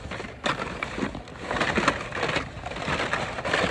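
Carded Hot Wheels blister packs rustling and clattering against each other as they are shuffled through by hand in a cardboard bin. The handling is irregular and gets busier about halfway through.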